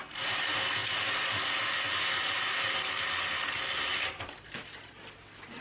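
A roller window shade being raised, its mechanism giving a continuous ratcheting rasp for about four seconds that stops abruptly. Softer rustling of curtain fabric follows.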